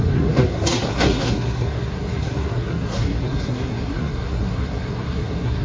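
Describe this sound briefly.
Bowling alley background: a steady rumble from other lanes.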